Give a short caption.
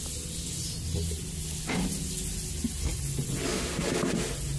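Soft rustling and clicking over a low steady hum.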